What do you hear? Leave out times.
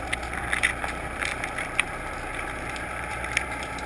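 Underwater sound picked up through a GoPro's waterproof housing as it is towed on fishing line: a steady muffled water rush, with irregular clicks and crackles scattered throughout.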